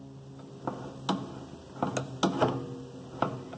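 Light metal clicks and knocks, about eight in irregular succession, from a wrench and the feed handles being worked on a small bench drill press during spindle adjustment, over a faint steady hum.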